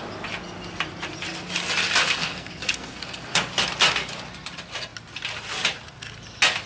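Clanking and rattling of parts being pulled out of a rusty sheet-steel amplifier chassis: circuit boards, wiring and a power transformer knocking against the metal. Irregular knocks, with the sharpest ones about three and a half and six and a half seconds in.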